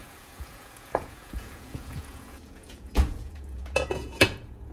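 Vegetables and tomato sauce sizzling in a frying pan while a wooden spatula stirs them, with light scraping taps. Then come a few sharp knocks and a ringing clink as a glass lid is set on the pan.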